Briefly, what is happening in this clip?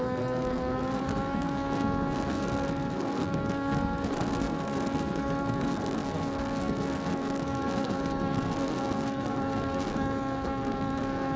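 Electric motor and propeller of a PopWing foam flying wing heard from its onboard camera in flight.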